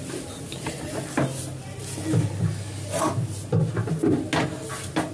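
Wooden spatula scraping and knocking against an aluminium kadhai as thick, stiff chana dal halwa is pushed out of it onto a plate: several separate knocks with scraping between them.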